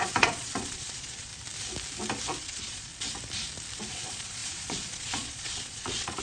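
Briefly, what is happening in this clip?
Egg fried rice sizzling in hot oil in a non-stick frying pan while a wooden spatula stirs and scrapes it.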